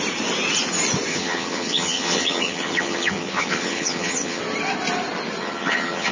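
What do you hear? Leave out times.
Outdoor ambience with birds chirping: many short, scattered chirps over a steady background hiss.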